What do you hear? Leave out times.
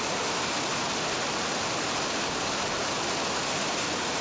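Waterfall: white water rushing down over rock slabs in a steady, loud roar.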